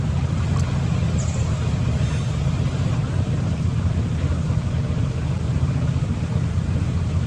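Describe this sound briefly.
Steady outdoor background noise: a low rumble with an even hiss over it, and a few faint short sounds.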